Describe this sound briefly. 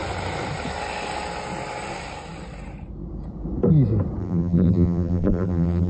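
Saker mini cordless electric chainsaw running steadily as it cuts through a dead branch, its motor giving a constant whine.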